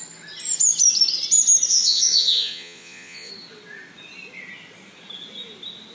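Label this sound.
bird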